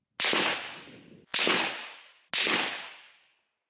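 Three shots from a Steyr Scout .223 Remington bolt-action rifle, about a second apart, each a sharp crack trailing off over about a second.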